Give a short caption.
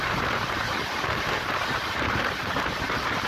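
A train running along the track, heard from inside the coach: a steady rushing noise with the rumble of the wheels on the rails.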